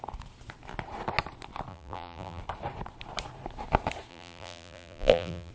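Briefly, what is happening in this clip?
Hands opening a black leather sunglasses pouch and sliding a pair of sunglasses out: close-up rustling and crinkling of leather with scattered clicks.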